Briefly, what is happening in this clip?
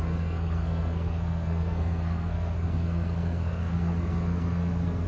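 Steady low drone of a car on the move: engine and road noise.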